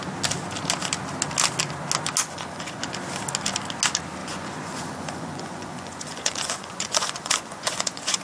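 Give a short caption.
A Rubik's cube being turned by hand.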